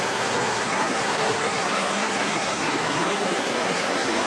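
Steady, even rushing noise of the air conditioning in a KTM Komuter electric commuter train car standing still before departure.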